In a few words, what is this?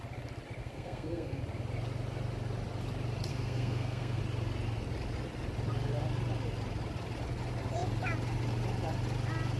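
bus engine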